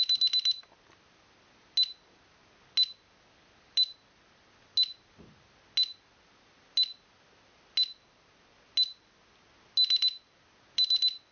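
DSC RFK5500 LCD alarm keypad's buzzer sounding the exit delay countdown. A quick run of about six beeps comes as the system arms. Then there is one high-pitched beep each second, quickening to clusters of three beeps in the last couple of seconds as the delay runs out.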